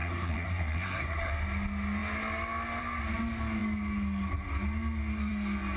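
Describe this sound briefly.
Motorcycle engine under hard riding on a race track, its pitch rising and falling repeatedly as it revs up and drops back through corners and gear changes. Heavy wind rumble on the microphone runs underneath.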